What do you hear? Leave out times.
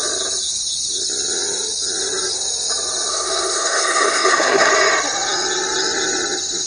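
Night-time animal calls.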